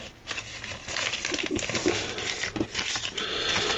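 Folded paper rustling and crinkling in many small, faint, irregular crackles as hands pull open and shape an origami paper boat.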